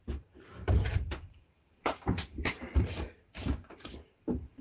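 A string of irregular knocks and clunks from handling in a workshop, a few each second, then stopping just before the end.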